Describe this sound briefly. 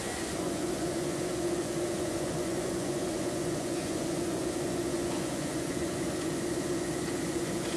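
Shafted screw compactor running under load: a steady, loud mechanical drone with a faint high whine.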